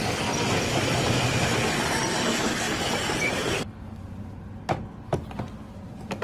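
Battery-powered Plarail toy trains running on plastic track close by, a loud steady running noise. It cuts off abruptly about three and a half seconds in, followed by a few sharp clicks of plastic layout pieces being handled.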